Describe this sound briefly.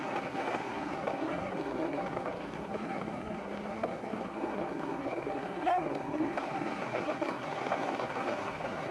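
Sanriku Railway 36-200 diesel railcar running, heard from the cab: a steady mechanical drone with a faint engine hum that slowly drifts in pitch, and three brief clicks.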